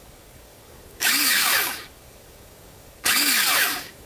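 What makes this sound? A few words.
electric reel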